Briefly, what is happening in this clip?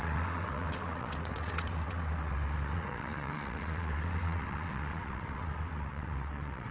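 Car keys jangling in a hand, a few sharp metallic ticks spread through, over a steady low hum of vehicle noise.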